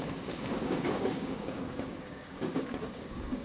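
JR East E231 series 500 train running, with its Mitsubishi IGBT VVVF drive: a rolling wheel-and-rail rumble with steady motor and inverter tones, a few rail-joint clicks, and a thin high wheel squeal about half a second in.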